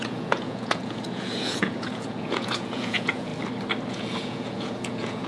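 Close-miked chewing and crunching of food, including crisp raw cucumber slices, heard as faint scattered sharp clicks and crunches over a low steady hum.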